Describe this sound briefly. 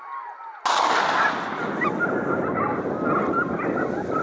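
A pack of hunting dogs baying and yelping, many voices at once.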